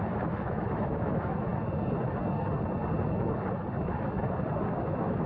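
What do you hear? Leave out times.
Steady rush of wind over the microphone of a camera on a moving open scooter, mixed with the vehicle's road noise and a faint steady whine.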